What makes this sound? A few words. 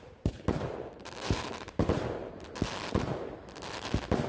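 firework cake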